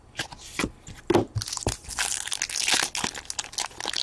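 Foil wrapper of a hockey card pack crinkling and tearing as it is opened by hand: a few separate snaps at first, then denser crinkling in the second half.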